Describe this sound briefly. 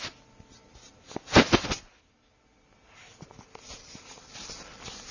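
Handling noise from a phone camera being moved around: scattered clicks and rustling.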